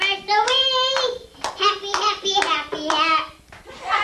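A young child singing in a high voice, in short phrases with brief gaps, and a few sharp taps among the notes.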